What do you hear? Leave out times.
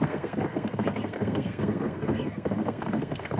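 A few horses galloping over dry ground: a fast, irregular clatter of hoofbeats.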